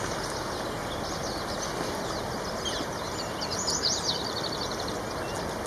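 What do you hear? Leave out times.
Songbirds singing on and off: short chirps and trills over a steady outdoor hiss.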